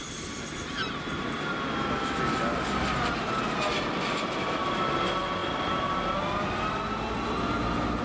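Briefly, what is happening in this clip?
Great Western Railway Class 158 diesel multiple unit pulling slowly into the platform: a steady rumble of wheels on rail with a high squeal in several tones that slides slightly lower as the train slows, typical of brakes on an arriving train.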